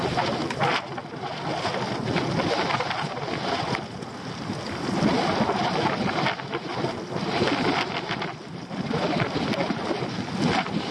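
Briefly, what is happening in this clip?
Wind buffeting the microphone and choppy sea washing against the hull of a small open boat, rising and falling in gusts, with a few short knocks as crab pots are handled on board.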